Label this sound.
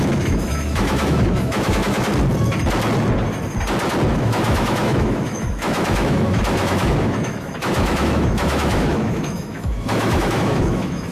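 machine gun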